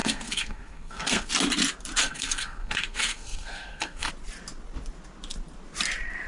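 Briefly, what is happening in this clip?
Dry sticks snapped underfoot on concrete: sharp separate cracks.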